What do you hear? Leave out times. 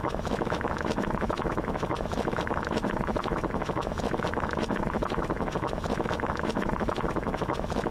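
Water boiling in a pot: steady, dense bubbling and popping.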